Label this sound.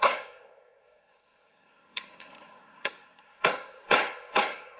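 hammer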